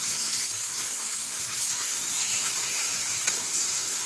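Chicken-and-potato chops deep-frying in hot oil in a wok: a steady sizzle with small scattered crackles.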